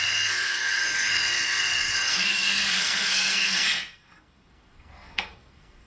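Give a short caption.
Right-angle grinder cutting through a steel handlebar tube: a loud, steady high whine over a hiss.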